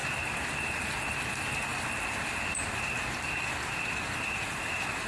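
A steady chorus of night insects, a high pulsing trill, over a low even hiss from a wood fire burning in an outdoor metal fireplace. One faint crackle comes about two and a half seconds in.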